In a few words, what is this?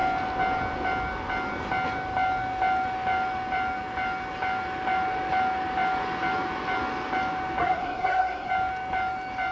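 level crossing bell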